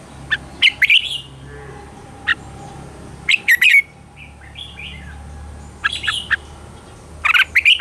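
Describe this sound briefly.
Red-whiskered bulbul singing.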